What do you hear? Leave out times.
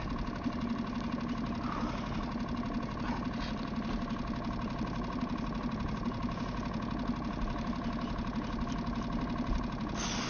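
A boat motor idling steadily.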